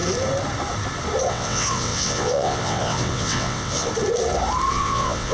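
Bantam chickens making soft, low calls that rise and fall in pitch, several short ones and a longer arching one near the end.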